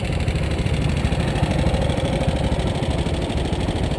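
Honda ATC three-wheeler engines idling steadily.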